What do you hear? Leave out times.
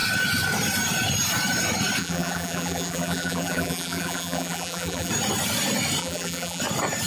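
Boeing CH-47 Chinook twin-rotor helicopter running on the ground with its rotors turning: a steady, loud heavy rumble of rotors and turboshaft engines, with a thin high whine over it.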